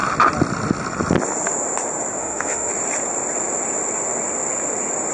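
Steady, high-pitched drone of rainforest insects, joined by a few sharp clicks in the first second and a half.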